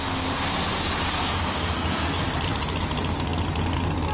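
2012 Chevrolet Caprice PPV's LS V8 at full throttle during a drag strip pass, a steady, loud engine and exhaust noise.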